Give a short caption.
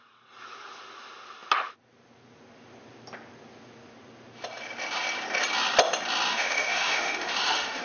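Metal clatter at a bench drill press and arbor press while stainless steel threaded inserts are assembled.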